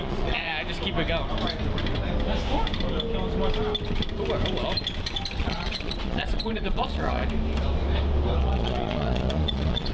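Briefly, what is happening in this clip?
New Flyer D40LF city bus heard from inside while under way: its Cummins ISL diesel and Allison B400R automatic transmission running, the engine note stepping up and down several times. Indistinct voices run over it.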